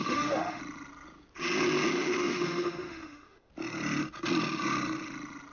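A bear roaring: three long roars of about two seconds each, with short breaks between them.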